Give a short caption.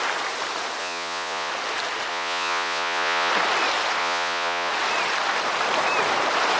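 Ocean surf.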